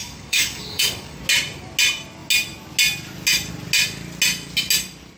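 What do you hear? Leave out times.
Hand hammer striking a steel hoe blade on an anvil, each blow with a short metallic ring. A few quick blows come first.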